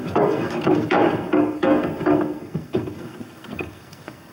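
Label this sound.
metal knocking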